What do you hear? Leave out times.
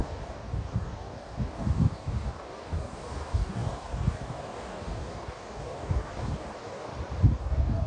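Wind buffeting the microphone in uneven gusts.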